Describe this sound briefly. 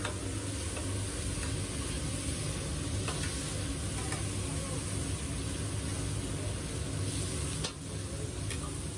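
Eggs, mushrooms and meat patties sizzling on a steel flat-top griddle, with the occasional sharp click of a metal spatula scraping and tapping the griddle. A steady low hum runs underneath.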